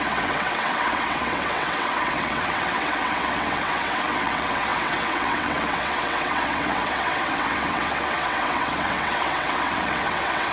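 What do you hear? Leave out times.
A power hacksaw cutting through an aluminium bar, with a regular click on each stroke of the blade.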